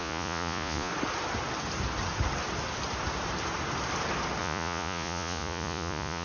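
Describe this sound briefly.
Heavy tropical wet-season rain pouring down in a steady, even hiss.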